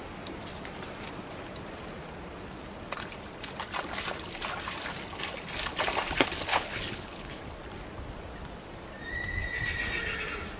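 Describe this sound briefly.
Shallow creek running steadily.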